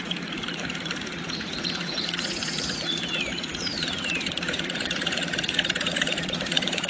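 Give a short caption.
Calm lakeside morning ambience: birds giving several short, falling whistles over a steady low hum.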